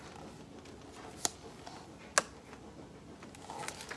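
Two faint short clicks about a second apart, then a soft paper rustle near the end as a picture-book page is turned.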